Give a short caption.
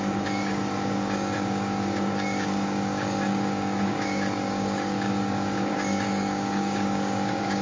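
Laser cutter running as it cuts a wooden board: a steady machine hum made of several held tones.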